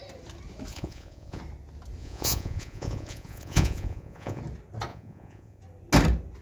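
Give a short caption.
Pickup truck door being handled: a series of sharp clicks and clunks.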